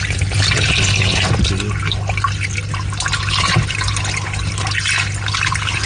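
Turtle-tank filter's water jet splashing and bubbling at the surface, with scattered drips and small splashes. Under it runs a steady low hum from the filter pump.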